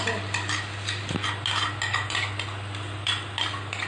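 A metal spoon clinking and scraping against the side of a metal cooking pot as thick masala is stirred, in irregular knocks several a second. A steady low hum runs underneath.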